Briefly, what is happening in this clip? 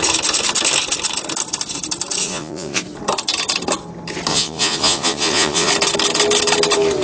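Cordless power ratchet running an 18 mm bolt: a rapid, continuous clatter of clicks over a small electric motor's whine, which rises in pitch a couple of times as the load changes.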